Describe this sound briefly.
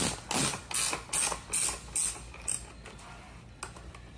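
Half-inch wrench working the nuts off the seat's mounting fitting.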